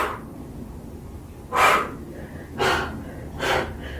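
A woman breathing hard from the exertion of squats with bicep curls: four short, sharp breaths, one right at the start and three more from about two seconds in, roughly a second apart.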